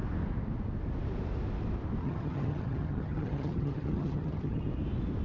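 Steady low rumble of a car driving, with road noise and wind buffeting the microphone. A faint, thin high tone joins about four and a half seconds in.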